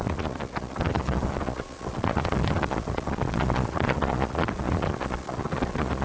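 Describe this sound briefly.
Motorboat running under way, with heavy wind buffeting on the microphone.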